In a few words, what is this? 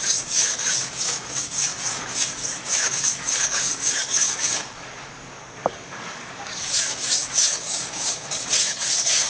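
knife sharpening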